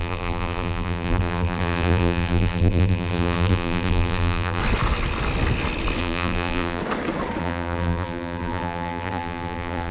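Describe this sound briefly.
Riding an electric mountain bike on a dirt trail: wind on the microphone and tyres running over dirt, with a faint motor whine that rises and falls in pitch.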